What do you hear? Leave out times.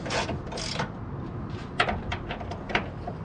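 Hand ratchet wrench clicking in runs of back-and-forth strokes as it loosens bolts, with short pauses between runs.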